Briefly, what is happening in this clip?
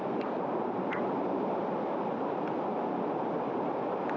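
Swollen jungle waterfall pouring heavily over rocks into a pool, a steady loud rush of water with no let-up.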